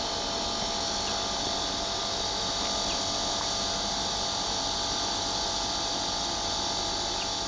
대한민국 서울특별시 서초구 방배4동 87-77 - A/C outdoor unit, Cicada
A/C outdoor unit, Cicada
에어컨 실외기, 매미